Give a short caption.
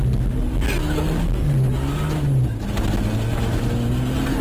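Toyota pickup truck's engine revving up and down as it is driven hard across a grass field, heard from the open bed over a steady low rumble of wind and tyres.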